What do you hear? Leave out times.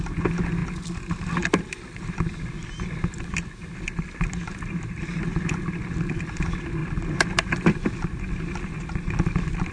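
Mountain bike riding over rough singletrack heard through a camera mounted on the bike: a steady rough rumble from tyres and jolting, with frequent sharp clicks and knocks as the bike and camera rattle over bumps.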